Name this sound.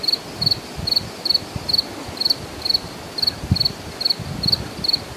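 cricket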